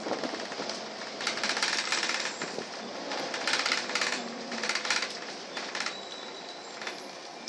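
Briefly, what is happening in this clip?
Cabin noise inside a Volvo double-decker bus on the move: a steady drone of engine and road.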